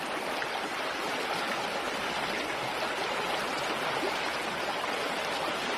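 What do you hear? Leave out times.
Shallow, fast-flowing rocky stream rushing and splashing over stones: a steady, even rush of water.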